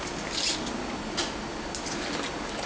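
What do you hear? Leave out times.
Handling noise of a black rubber gas mask turned over in gloved hands: scattered rustles and small clicks from the rubber face piece and head-harness straps.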